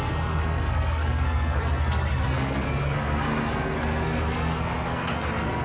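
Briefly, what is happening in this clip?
Diesel locomotive engines of a Norfolk Southern train running with a steady low drone.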